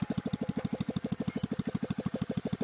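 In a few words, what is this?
motorcycle engine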